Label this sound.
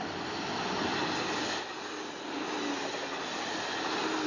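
electric train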